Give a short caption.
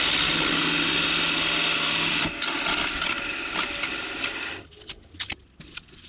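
A wood lathe spins a resin-and-grapevine bottle-stopper blank while a half-inch bowl gouge cuts it, a steady hum with a hissing, scraping cut as ribbons of shavings peel off.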